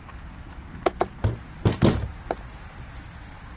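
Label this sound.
power drill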